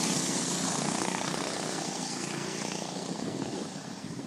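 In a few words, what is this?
go-kart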